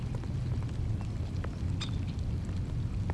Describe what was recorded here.
number of Red winged blackbird males doing there mating calls above the marshland of Tomales Bay ... In a second half of the recording you could hear a female responding